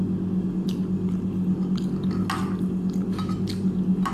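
Close-up mouth sounds of eating rice by hand: chewing with a few short wet smacks and clicks, the loudest about halfway through. A steady low hum runs underneath.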